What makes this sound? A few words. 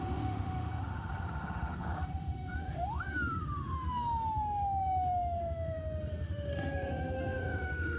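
level crossing alarm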